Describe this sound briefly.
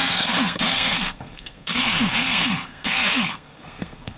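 Small cordless electric screwdriver running in three short bursts, its motor whirring with a pitch that rises and falls repeatedly as it drives in a belt-clip screw.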